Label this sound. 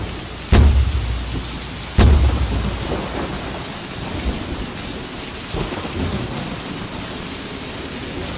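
knocking and thunderstorm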